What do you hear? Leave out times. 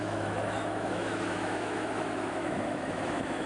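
Compact loader's engine running steadily as it carries a balled-and-burlapped spruce on its forks.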